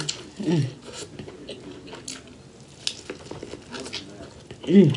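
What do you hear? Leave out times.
A person chewing and biting boiled corn on the cob: many small mouth clicks and smacks. A few short falling "mm" hums of enjoyment come in between.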